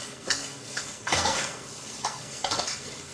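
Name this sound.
wok stir-fry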